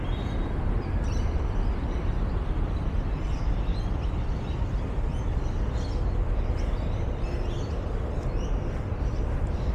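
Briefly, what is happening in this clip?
Garden ambience.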